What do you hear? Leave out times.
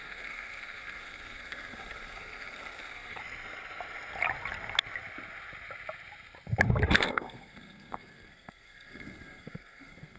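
Underwater sound picked up through a camera housing: a steady hiss of moving water.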